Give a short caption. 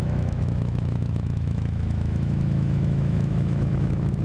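Harley-Davidson V-Rod Muscle's liquid-cooled V-twin through Vance & Hines exhaust pipes, heard from the rider's seat while riding.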